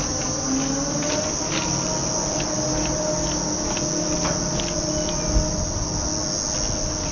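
A steady high chorus of summer insects over the low rumble and steady hum of a pair chairlift running, with scattered light clicks and one short bump a little past halfway.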